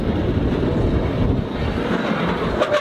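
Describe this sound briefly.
Ford Super Duty pickup with a BOSS DXT V-plow pushing snow: engine running and the blade scraping and knocking over the pavement, under a heavy wind rumble on the microphone.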